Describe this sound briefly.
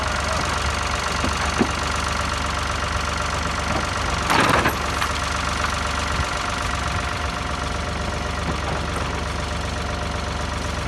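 Ford farm tractor's engine idling steadily.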